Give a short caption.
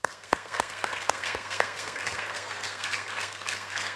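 Audience applauding.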